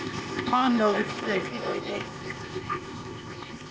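Brief, indistinct talking in a kitchen: a short spoken phrase about a second in and a few quieter words after it, over a steady rushing hiss.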